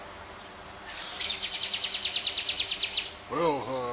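A bird trilling: a rapid, even run of high chirps, about ten a second, lasting about two seconds. A man's voice starts near the end.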